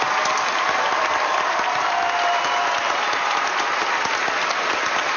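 Large audience applauding steadily: a standing ovation in a packed auditorium.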